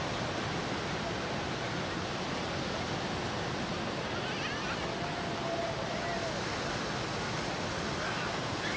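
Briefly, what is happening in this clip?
Small ocean waves breaking and washing up a sandy beach in a steady rush of surf. Faint, brief calls and shouts from distant people in the water rise above it now and then.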